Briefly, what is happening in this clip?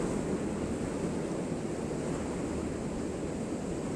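Sea surf breaking and washing in over concrete seawall blocks.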